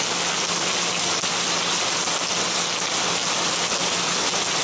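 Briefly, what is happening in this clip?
Steady rain falling: an even, unbroken hiss of rain with a few scattered drop ticks and a faint steady low tone underneath.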